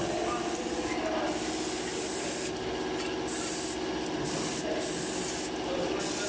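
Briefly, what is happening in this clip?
Hose-fed paint spray gun hissing steadily as red enamel is sprayed onto an iron window grille, the hiss breaking off briefly several times, over a steady low hum.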